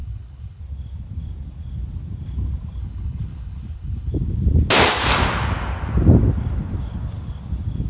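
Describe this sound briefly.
A run of small clicks and knocks as the rifle is handled.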